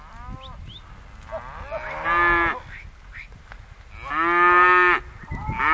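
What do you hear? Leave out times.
A herd of Hereford and Angus cross steers and heifers mooing, one call after another with some overlapping.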